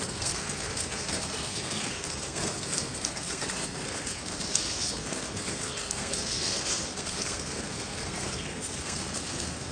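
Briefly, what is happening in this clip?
A metal striker scraped again and again down a ferrocerium fire-starter rod, throwing sparks at cotton tinder: short, irregular rasping scrapes over a steady background hiss.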